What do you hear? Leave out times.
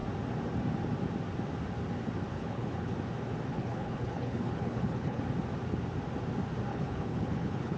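Steady road and engine noise heard inside a moving car's cabin.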